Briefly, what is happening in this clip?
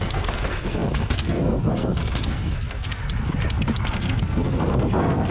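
Enduro mountain bike rattling and clattering down a rocky dirt trail: knobby tyres crunching over loose stones and roots, with a rapid run of sharp knocks from the bike over the bumps, under a steady rush of wind and tyre noise.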